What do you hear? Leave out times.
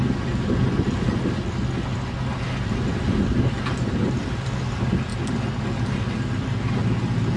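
Vacuum tank truck's engine running steadily while the truck offloads a load of water, with water gushing out of its discharge hose.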